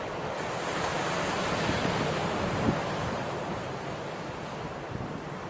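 Ocean surf breaking on a rocky shore, a steady rushing that swells about half a second in and eases off toward the end, with some wind buffeting the microphone.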